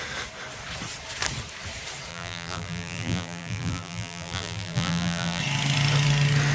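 Low rumble of outdoor air and handling, then, about two-thirds of the way in, a steady engine drone rises and holds for about two seconds before fading.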